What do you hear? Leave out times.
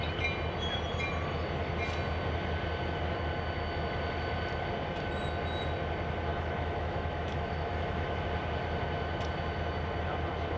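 Diesel locomotive train running.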